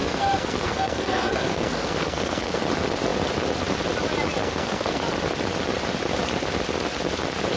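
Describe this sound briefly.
Rain falling steadily: an even, continuous hiss of drops.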